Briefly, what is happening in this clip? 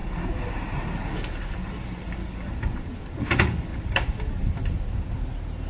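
Diesel engines running low and steady while a loader tips a bucket of soil and rocks into a dump truck's steel bed.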